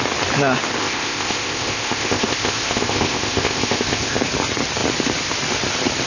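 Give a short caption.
Rain falling on an open umbrella overhead: a dense, even spread of many small drop ticks from a shower that is easing off.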